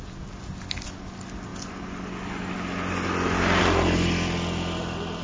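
A motor vehicle passing by: its engine hum grows louder, is loudest about three and a half seconds in, then fades away.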